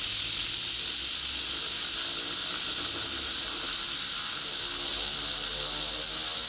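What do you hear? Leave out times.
Compressed air hissing steadily through a flow-control valve into a 3D-printed Tesla turbine, fed from a soda bottle charged to 6 bar.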